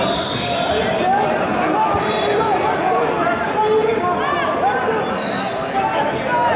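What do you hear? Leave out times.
Echoing arena crowd noise at a wrestling tournament: many voices of spectators and coaches talking and calling out at once, with no single voice standing out. A few short, steady high tones sound now and then.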